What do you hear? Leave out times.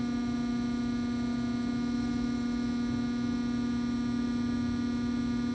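Steady electrical hum from an electric drive system running on a test bench: several fixed tones at once, a low hum loudest and a faint high whine above it, holding one pitch.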